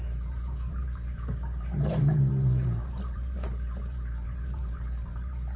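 Steel lock picks being taken from a rubber pick mat and handled, giving a few faint light clicks over a steady low hum.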